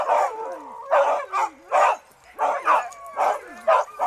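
Siberian husky sled dogs barking and yipping repeatedly, about two barks a second, with whining in between.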